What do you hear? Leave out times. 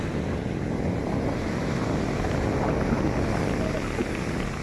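Sea waves breaking and washing up a sandy beach, with wind buffeting the microphone.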